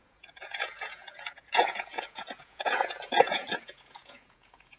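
Foil trading-card pack wrapper being torn open and crumpled in the hands: a dense crackling crinkle, loudest about two and three and a half seconds in, dying away near the end.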